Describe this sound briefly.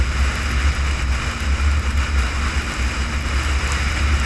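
Steady wind rush and road noise of a vehicle cruising at highway speed, with a heavy low rumble and an even hiss throughout.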